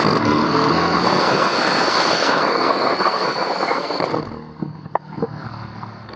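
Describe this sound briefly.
Porsche 718 Cayman GTS's 2.5-litre turbocharged flat-four through its sports exhaust, accelerating hard with the revs climbing.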